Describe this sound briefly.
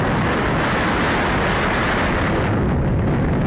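Loud rushing wind noise from air streaming past the microphone of a camera mounted on an RC glider in flight, swelling and easing as it goes.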